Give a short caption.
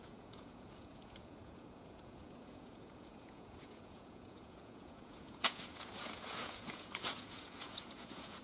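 Hand handling of a rope and a leather-strapped wool bedroll on dry leaves.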